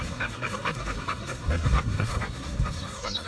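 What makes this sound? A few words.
dog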